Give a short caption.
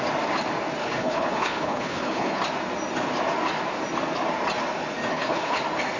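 A 2.4 m double-row wire mesh welding machine running.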